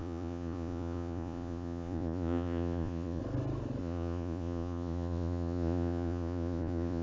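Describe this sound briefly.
Dual-sport motorcycle engine running steadily while riding a dirt trail.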